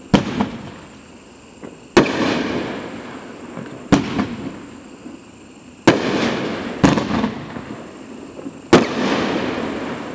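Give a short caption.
A 500 gram consumer fireworks cake firing aerial shells.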